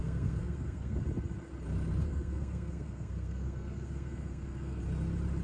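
John Deere 410J loader backhoe's diesel engine running, heard from the cab, its sound steady apart from a brief dip about one and a half seconds in.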